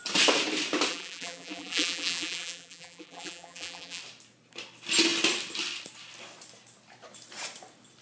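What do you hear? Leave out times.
A dog nosing and pawing a food-dispensing ball around a hard floor.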